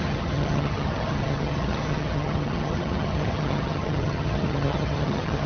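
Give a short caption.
Gusty wind buffeting the microphone, a steady rumbling noise, with a low, steady hum of ship engines underneath.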